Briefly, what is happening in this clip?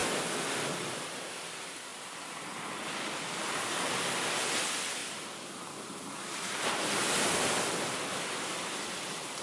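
Ocean surf: waves breaking and washing up a beach.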